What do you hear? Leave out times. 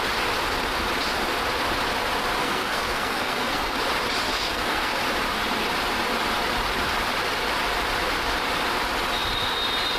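Steady background hiss with a faint steady hum: the room noise of an open microphone, unchanged throughout.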